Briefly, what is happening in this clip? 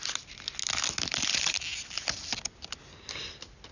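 Foil wrapper of an NBA Hoops Premium Stock card pack torn open and crinkled by hand.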